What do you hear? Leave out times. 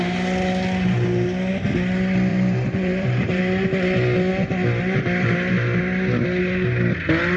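Car engine held at high revs, the pitch dipping and climbing again and again, with tires squealing as the car slides in circles on loose dirt.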